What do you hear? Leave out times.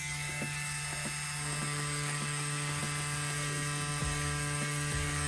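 CNC Q6 rotary tattoo pen running with a steady electric hum as its needle works lines into silicone practice skin.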